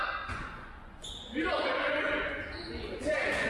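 Basketball bouncing on a wooden gym floor during play, with voices calling out, echoing in a large hall.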